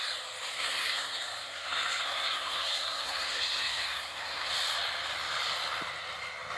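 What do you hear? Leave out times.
Twin turboprop engines of a BAe Jetstream, Garrett TPE331s, running loud and steady as the aircraft rolls along the ground.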